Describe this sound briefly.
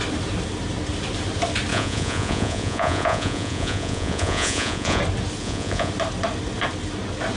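Chopped onions sizzling in a little oil in a non-stick wok, frying until brown. A spatula stirs them, scraping and knocking against the pan now and then.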